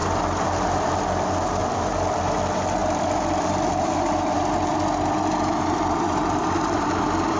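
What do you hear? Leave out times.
Holder A55 tractor's diesel engine running steadily.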